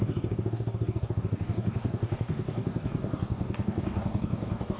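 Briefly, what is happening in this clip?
Yamaha motorcycle engine idling with a rapid, even pulse that holds steady throughout.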